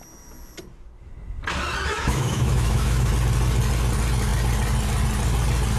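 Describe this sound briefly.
LS V8 in a Chevy S-10 with open zoomie headers, heard from inside the cab: the starter cranks.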